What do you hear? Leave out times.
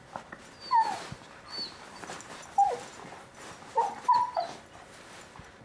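Dog whimpering: a string of about six short, high whines that fall in pitch, as she noses into a bean bag trying to bury a bone.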